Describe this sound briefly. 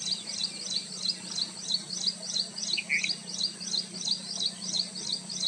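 Small birds chirping.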